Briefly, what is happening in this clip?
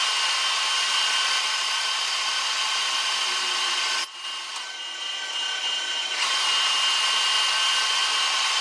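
Metal lathe turning a spinning wheel rim, the tool cutting steadily with a high, even whine over a hiss of cutting.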